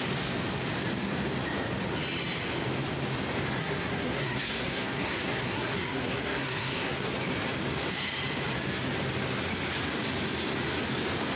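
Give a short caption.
Freight train cars of mixed types (tank cars, boxcars, covered hoppers) rolling past on steel wheels: a continuous heavy rumble of wheels on rail.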